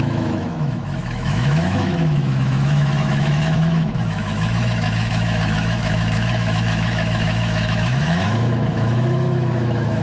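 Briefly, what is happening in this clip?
Mazzanti Evantra's 7.0-litre naturally aspirated V8 starting up: a steady low hum.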